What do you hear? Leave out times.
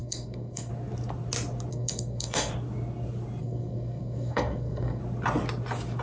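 Plastic Lego bricks clicking and clattering as pieces are handled and pressed together: scattered sharp clicks.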